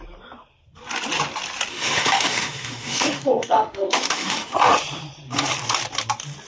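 Plastic carrier bags and a stiff plastic sheet rustling and crinkling as they are handled and stuffed into a bag, with many sharp crackles, starting about half a second in and dying down near the end.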